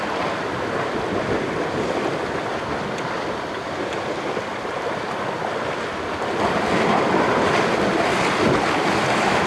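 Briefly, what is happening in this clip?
Sea waves washing against the rocks at the foot of a cliff.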